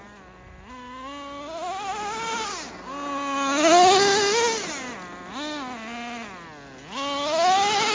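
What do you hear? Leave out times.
Traxxas T-Maxx's 2.5R nitro engine, a small glow-fuel RC engine, revving up and falling back again and again as the truck accelerates, backs off and passes by, with its pitch rising and sliding down on each surge.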